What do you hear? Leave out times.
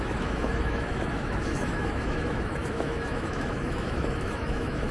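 City street ambience: a steady low rumble of passing traffic with a constant faint hum running through it.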